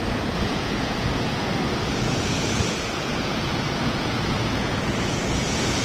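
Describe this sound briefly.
Large waterfall pouring into a rocky pool: a steady, even rush of falling water.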